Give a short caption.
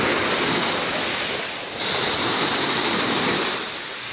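Sea waves washing and surging.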